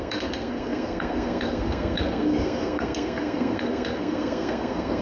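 Steel spoon clinking and scraping against a small ceramic bowl while cornflour is spooned out: about a dozen light, separate clinks spread through.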